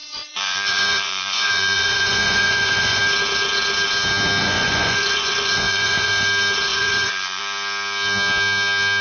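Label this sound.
electric engraver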